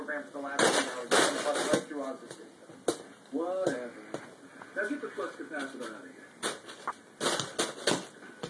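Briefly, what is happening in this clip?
Sharp knocks and clacks from a plastic toy golf club being swung and hit, in a few quick clusters.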